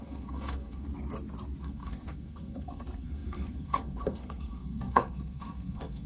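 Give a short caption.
Congo African grey parrot biting and tearing at a cardboard tissue box: irregular crunching and snapping of cardboard.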